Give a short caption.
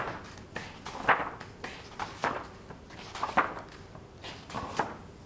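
Pages of a thick paperback book being turned by hand: a string of short paper swishes and rustles, several in quick succession.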